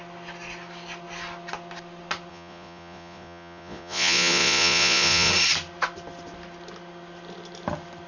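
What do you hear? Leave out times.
Compact trim router running and cutting a circular groove into plywood on a pivoting circle jig.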